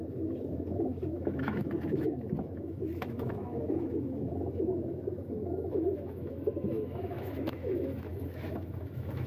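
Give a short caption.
A flock of domestic pigeons cooing continuously, many overlapping voices warbling together, with occasional light clicks and rustles.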